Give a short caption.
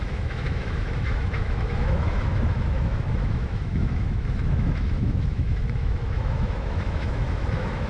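Skis running over snow with wind buffeting a helmet-mounted GoPro's microphone: a steady low rumble and hiss.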